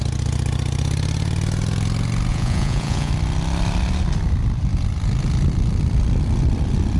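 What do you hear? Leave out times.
Harley-Davidson V-twin motorcycle engine running under way on a ride. The engine note dips and recovers with throttle changes.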